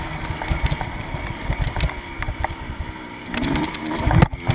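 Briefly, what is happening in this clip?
Vintage motocross bike's engine heard on board, revving up and falling back again and again as the rider opens and shuts the throttle around the track, with several sharp knocks along the way.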